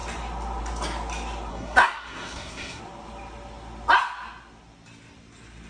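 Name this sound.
dog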